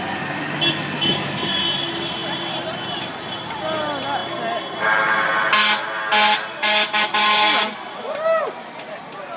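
A vehicle horn honking several times in quick succession for about three seconds, over voices and steady traffic noise.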